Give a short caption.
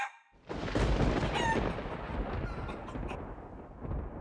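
Chicken clucking in a quick run of short clucks.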